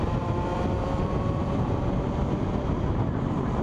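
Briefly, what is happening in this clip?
Rotax Max kart's 125 cc two-stroke engine heard onboard at racing speed, its pitch climbing steadily under full throttle.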